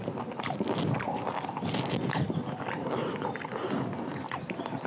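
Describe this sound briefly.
A person eating close to the microphone: irregular bites, chewing and wet mouth clicks.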